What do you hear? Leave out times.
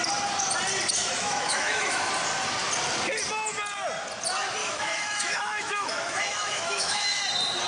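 Youth basketball game in a large gym: many spectators' and players' voices and shouts echo through the hall while the ball is dribbled on the hardwood court.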